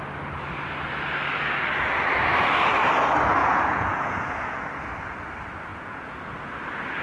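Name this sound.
road traffic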